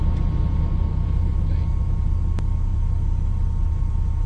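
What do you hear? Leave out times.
Mitsubishi Magna VR-X AWD's V6 engine idling, heard inside the cabin as a steady low rumble.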